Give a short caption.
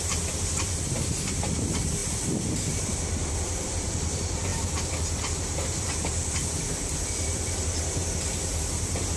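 Empty freight train of covered hopper cars rolling steadily past: a continuous rumble of steel wheels on rail with scattered clicks, and a steady high hiss above it.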